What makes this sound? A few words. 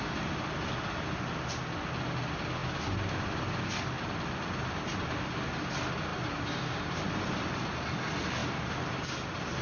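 trowel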